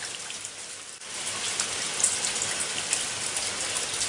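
Steady rain falling, an even hiss of rain that dips briefly about a second in and then carries on unchanged.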